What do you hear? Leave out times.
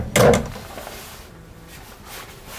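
Timber two-section sliding loft ladder being moved.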